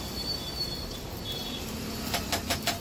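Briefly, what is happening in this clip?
Eggs frying in oil on a large flat iron griddle over a steady low rumble.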